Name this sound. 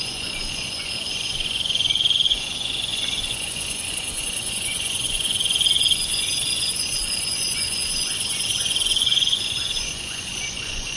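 insects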